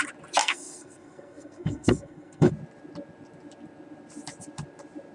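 Handling noise: a brief rustle, then a few sharp knocks and clicks, the loudest a little under two and a half seconds in, with fainter clicks later.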